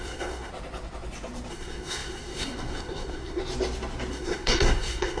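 Chalk writing on a chalkboard: a run of faint, irregular scratches and taps as letters are formed, with a louder tap near the end.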